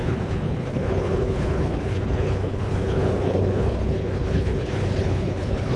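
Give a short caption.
Party fishing boat's engines running steadily underway, with a deep low rumble, wind on the microphone and water rushing past the hull.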